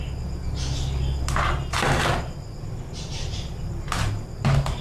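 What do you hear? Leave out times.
Metal spoon knocking and scraping against a bowl while scooping coarsely ground chana dal paste. There are a few short clinks and one longer scrape, over a steady low hum.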